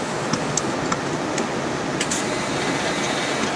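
Steady hiss of a TIG welding setup at rest, with a few light clicks and a short crackle about two seconds in; the arc is off and the freshly welded part is cooling in the vise.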